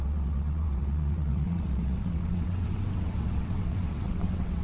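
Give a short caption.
1992 Chevrolet Camaro Z28's V8 engine and exhaust heard from inside the cabin while driving, over road noise, its note stepping up and down a few times as speed changes. It is running much better on a new distributor cap, rotor, ignition coil and ignition module, though the owner says the car still has an exhaust leak.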